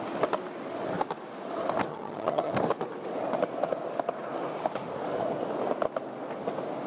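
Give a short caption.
Several skateboards rolling over concrete pavement, a continuous gritty wheel rumble broken by frequent sharp clicks and knocks.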